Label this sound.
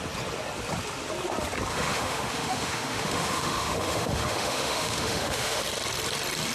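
wind noise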